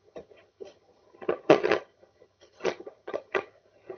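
Cardboard and clear plastic toy box crackling and snapping in irregular bursts as it is handled and pried open, the loudest crackle about one and a half seconds in.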